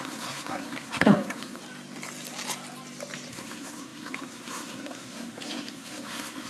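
Dog chewing on a watermelon rind: faint, wet crunching and biting in many small clicks, with one louder crunch about a second in.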